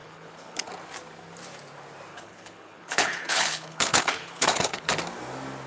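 Clattering clicks and short rattles of things being handled and moved, a couple of faint ones early and a dense run from about three to five seconds in, over a faint steady hum.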